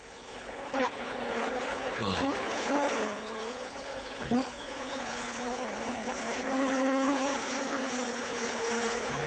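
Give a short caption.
Steady buzzing drone like a swarm of flying insects.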